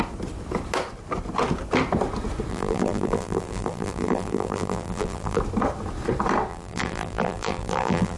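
Hand Phillips screwdriver driving screws into a hoverboard's plastic shell: irregular clicks and scratches of the bit in the screw heads, with hands handling the plastic.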